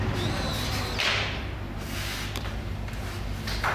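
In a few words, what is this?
applause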